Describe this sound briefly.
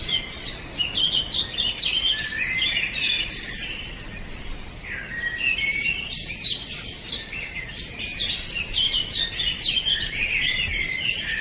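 Sfenj dough rings deep-frying in hot oil: a faint, continuous sizzle made of many small irregular crackles.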